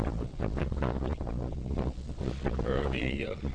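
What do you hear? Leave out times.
Strong wind buffeting the camera microphone, a loud, low noise that rises and falls unevenly with the gusts.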